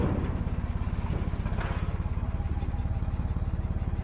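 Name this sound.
tractor engine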